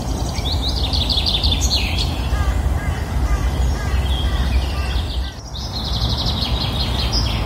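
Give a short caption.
Small birds chirping and twittering in many short, repeated calls over a steady low background rumble.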